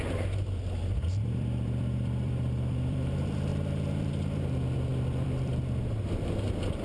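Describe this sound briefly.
V8-swapped Honda S2000's engine running hard through an autocross course.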